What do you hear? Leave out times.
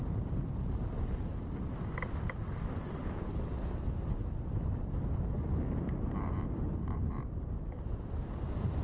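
Wind buffeting the microphone: a steady, loud, low rumble.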